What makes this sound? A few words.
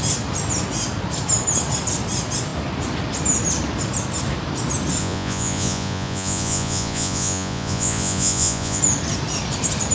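chirping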